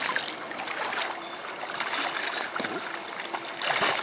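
Shallow river water rushing and hissing around wading legs, with a hooked fish splashing at the surface as it is played; the splashing grows louder near the end as the fish is reached in the water.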